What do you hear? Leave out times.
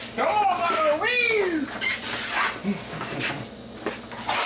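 German Shepherd whining in play.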